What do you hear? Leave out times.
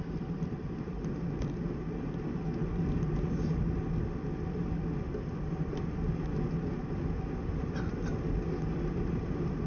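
Steady rushing noise of a bicycle ridden at race speed: wind over the microphone and tyre rumble on the road.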